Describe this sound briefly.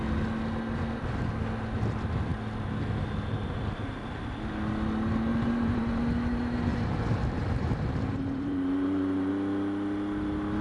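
Triumph Tiger 800 XCx's three-cylinder engine running under way on a motorcycle ride, with wind rushing past.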